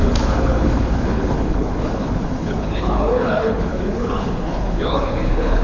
linz taubenmarkt - linz, taubenmarkt bei nacht
linz, taubenmarkt bei nacht